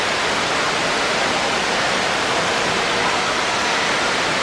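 Steady rushing and splashing of water in a water park's shallow pool, even and unbroken, with faint children's voices beneath it.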